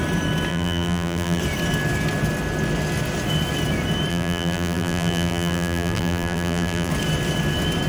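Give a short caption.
Biomass pellet production line running: vertical ring die pellet mill and feed conveyor giving a steady loud machinery noise. A constant high whine and low hum run through it, and a higher whistle comes and goes.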